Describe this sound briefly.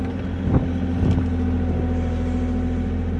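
Tracked excavator's diesel engine running steadily under digging load, heard from inside the cab, with the working noise of its hydraulics and irregular knocks and clunks as the bucket and boom dig out a ditch.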